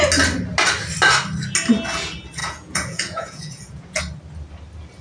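Forks clinking and scraping against plates while noodles are eaten, in scattered, irregular light clicks.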